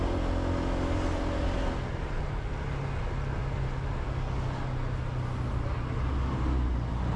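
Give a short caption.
Motor scooter engine running on the move, its pitch rising and falling several times with the throttle, over a steady low rumble of road and wind noise.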